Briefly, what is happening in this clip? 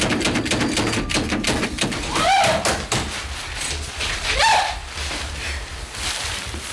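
Chase-scene sound mix.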